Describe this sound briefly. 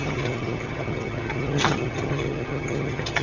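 Cats' paws and claws tapping and scuffing on a carpeted cat tree as they move about searching for treats.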